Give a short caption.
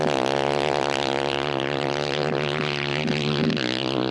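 KTM 500 EXC-F dirt bike's single-cylinder four-stroke engine running hard, its pitch repeatedly climbing, dropping and holding as the rider works the throttle along the track.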